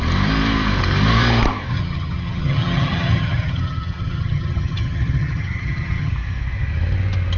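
Off-road ATV and side-by-side engines revving in mud, their pitch rising and falling several times in the first few seconds, then running steadily. A loud rushing burst builds and cuts off sharply just under two seconds in.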